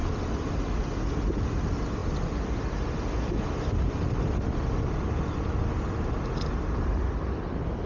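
Wind buffeting the microphone of a camera riding along with a Onewheel, over the steady rumble of its tyre rolling on asphalt.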